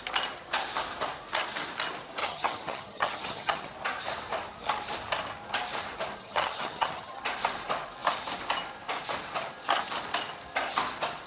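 Wooden foot-treadle floor loom being worked: rapid, irregular wooden knocking and clacking several times a second as the treadles, shafts and beater move.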